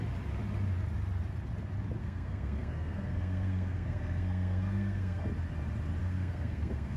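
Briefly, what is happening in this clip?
Steady low engine drone of a vehicle riding through city traffic among motorbikes and auto-rickshaws, rising and easing a little as it speeds up and slows, over a haze of road and tyre noise.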